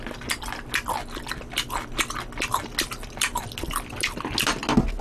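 Close-up chewing of a mouthful of galbijjim (Korean braised short ribs): irregular small clicks and smacks of the mouth, several a second.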